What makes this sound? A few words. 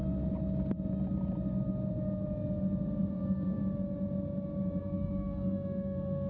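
truck belt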